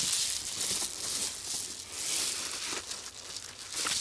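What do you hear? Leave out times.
Footsteps and irregular crinkling and rustling of Reflectix foil-faced bubble insulation being handled.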